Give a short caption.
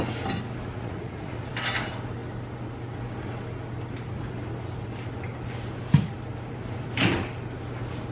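Scattered knocks and clatter of household things being handled, over a steady low hum.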